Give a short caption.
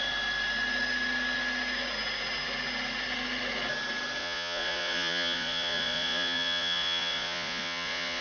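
Belt grinder running, with a steel kitchen-knife blade ground against its abrasive belt to take out a chip in the edge.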